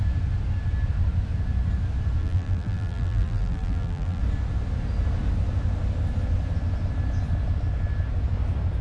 Paseo 21 de Mayo, Valparaíso, Chile - harbour ambience from above
Valparaiso, near elevator at Artilleria, harbor ambience heard from above
(Sony PCM D50, DPA4060)